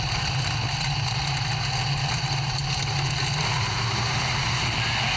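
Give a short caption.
Winged dirt-track sprint car's engine running steadily at racing speed, heard through a camera mounted on the car with heavy noise from the air rushing past.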